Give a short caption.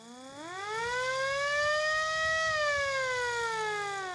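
Small red MS-190 electric motor siren winding up.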